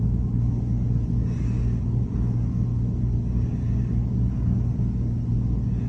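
Steady low hum with rumble underneath, unchanging throughout.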